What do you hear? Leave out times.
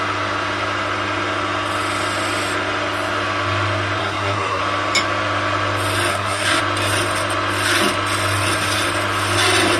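A wood lathe motor hums steadily while turning chisels cut a spinning linden (lime wood) blank, the shavings coming off with a hissing scrape.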